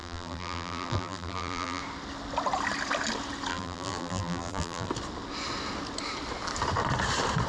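Handling noises of a wels catfish being hauled into an inflatable boat: scattered knocks and rubbing against the boat, with a sharp knock about a second in and busier clattering near the end, over a steady low background.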